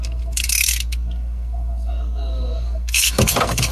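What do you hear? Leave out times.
Beyblade spinning tops launched into a plastic stadium.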